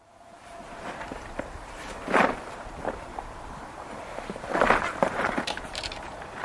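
Footsteps on dry fallen leaves and twigs: a string of irregular rustling crunches, loudest about two and a half seconds in and again around four and a half to five and a half seconds in, after a short silent gap near the start.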